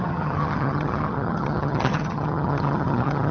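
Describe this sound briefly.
Steady low rumble of car traffic on a city street.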